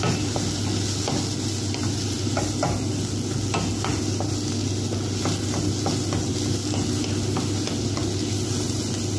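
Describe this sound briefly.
Sliced onions sizzling in a little oil in a nonstick wok while a wooden spatula stirs them, with small clicks and scrapes against the pan.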